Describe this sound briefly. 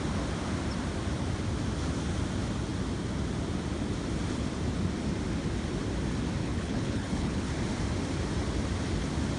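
Ocean surf breaking and washing up over sand and around a rock jetty: a steady, continuous rushing wash with no single crash standing out.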